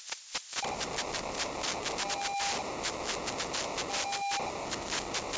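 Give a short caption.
Narrow-FM radio receiver audio on a pager frequency near 931.85 MHz with the squelch off: steady static hiss.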